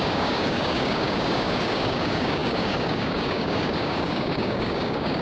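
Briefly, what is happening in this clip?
Steady, loud rush of wind and road noise from a car being driven.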